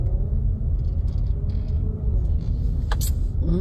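Low, steady rumble of a car's engine and tyres heard from inside the cabin as the car rolls slowly, with a single sharp click about three seconds in.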